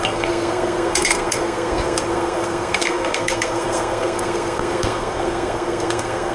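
Small metal tools on screws: a hex key and a small wrench clicking and ticking against the screws and aluminium plate of a rotary roller's holder bracket as the bolts are snugged up. The clicks come in short clusters about one, three, and four and a half seconds in, over a faint steady hum.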